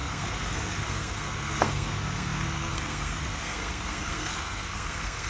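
Chopped onions sizzling in hot oil in a nonstick pan while being stirred with a slotted spoon, a steady frying hiss over a low hum, with a light knock of the spoon against the pan about one and a half seconds in.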